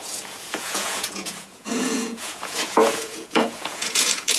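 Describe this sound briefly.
Scattered knocks and clicks of wooden pieces and a cordless drill being handled and set down on a wooden workbench, with rustling between them.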